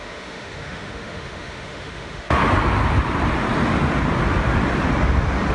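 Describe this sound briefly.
Steady outdoor city background noise, a low even hum of traffic and air with no distinct events.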